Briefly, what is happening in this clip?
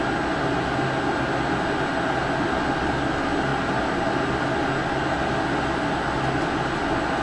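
Cabin drone of a Pilatus PC-12's single Pratt & Whitney PT6A turboprop engine running steadily, heard from inside the aircraft with a low propeller hum.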